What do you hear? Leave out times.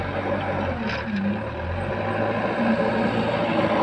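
JCB backhoe loader's diesel engine running, revving up several times as the machine moves.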